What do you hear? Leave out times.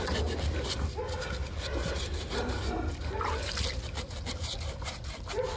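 Knife blades scraping the charred skin of a freshly singed pig carcass, a run of quick rasping strokes as the burnt hair and scorched outer layer are cleaned off.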